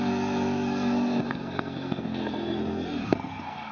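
Car engine held at high, steady revs during a long burnout while the drive tyres spin. The revs drop about one and a half seconds in and fall away near the end, with a single sharp crack just before.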